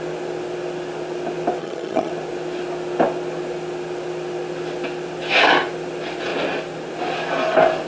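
Metal loaf pan being handled on a glass-top stove with oven mitts: a few light knocks, then a short scraping rush about five and a half seconds in, over a steady low hum.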